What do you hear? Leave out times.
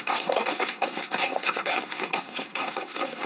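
Gloved hands tossing chonggak radishes and their greens with chili flakes in a stainless steel bowl: a dense, irregular run of small rustles and crackles.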